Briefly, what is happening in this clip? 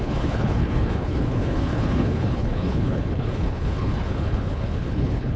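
A car driving on a rain-soaked road: steady tyre and road noise, a low rumble with a hiss of water over it.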